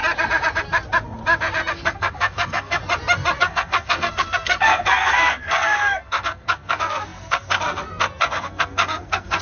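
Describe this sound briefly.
Chickens clucking rapidly and continuously, with a rooster crowing among them.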